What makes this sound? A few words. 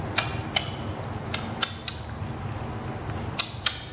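monkey chewing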